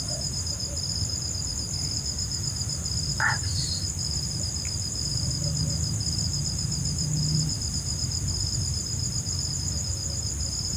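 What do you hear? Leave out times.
Insects chirping in a faint, steady, high trill.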